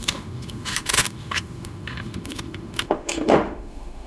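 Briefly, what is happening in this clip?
Reinforced filament packing tape being pulled off its roll and wrapped around battery cells, in a series of short sticky rasps and rips at uneven intervals.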